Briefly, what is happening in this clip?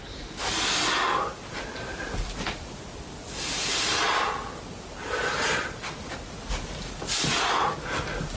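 A man breathing out hard and rhythmically from exertion during fast bodyweight squats and reverse lunges.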